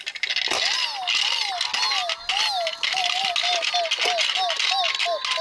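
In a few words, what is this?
siren sound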